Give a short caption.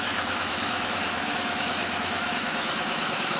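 Victory Vegas 8-Ball's 106-cubic-inch V-twin idling steadily through an aftermarket exhaust, just after being started.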